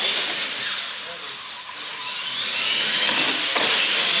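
Electric motors of R/C monster trucks whining as they drive across a concrete floor, with a steady hiss. The whine rises in pitch in the second half as they speed up.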